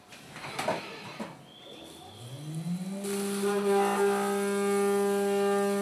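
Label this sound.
CNC mill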